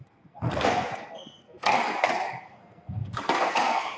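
Squash rally: three loud hits, about 1.2 to 1.5 seconds apart, as the ball is struck by rackets and hits the court walls, each ringing on briefly in the enclosed court.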